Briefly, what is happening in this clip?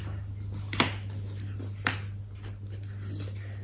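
People chewing and biting into ramen noodles close to the microphone, with a few sharp clicks of metal forks against ceramic plates and a steady low hum underneath.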